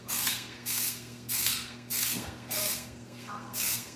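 Aerosol can of Rust-Oleum frosted glass spray paint spraying in a quick series of short hisses, about one every two-thirds of a second, as the nozzle is pressed and released over and over.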